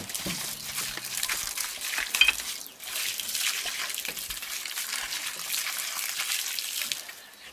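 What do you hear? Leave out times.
Water trickling steadily.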